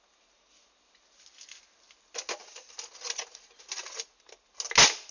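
A knife working on a plastic bottle, giving a run of short scratchy, clicking strokes, then a single sharp knock near the end.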